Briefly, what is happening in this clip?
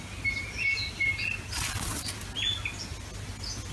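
Birds chirping with short, high calls, often in quick runs, throughout. A few sharp clicks stand out.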